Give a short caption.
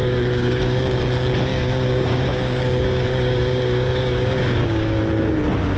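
A Formula 2500 racing hydroplane's engine running hard at speed, heard on board.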